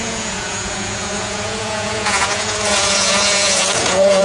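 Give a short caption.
A small quadcopter drone's propellers whine steadily, the pitch sliding up and down as it hovers and manoeuvres.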